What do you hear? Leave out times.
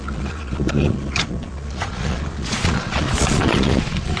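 Wind rumbling on the microphone.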